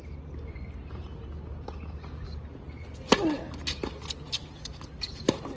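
Tennis ball bounced a few times on a hard court before a serve, then a loud racket strike on the serve with a short grunt about a third of the way in. Fainter hits of the return follow, and another sharp racket hit comes near the end as the rally starts.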